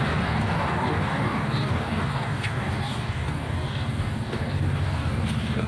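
Outdoor ambience: a steady low rumble, with a few faint short high chirps and several small sharp clicks.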